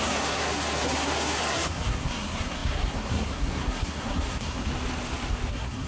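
Mercury outboard motor running a fishing boat at speed, a steady engine hum over the rush of water from the wake. About one and a half seconds in, the sound changes to heavy wind buffeting on the microphone with the motor faint beneath it.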